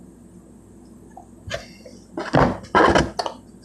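Handling of plastic toploaded trading cards: a few faint clicks, then two short, louder clattering rustles about two and a half and three seconds in, as cards in rigid plastic holders are moved and set down.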